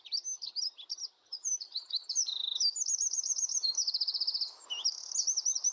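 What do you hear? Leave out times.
A songbird singing rapid, high chirps and trills in two long phrases.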